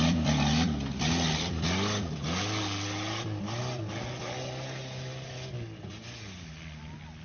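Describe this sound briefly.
A vintage flat-fender military-style jeep's engine revving as the jeep drives through a shallow river, its pitch rising and falling.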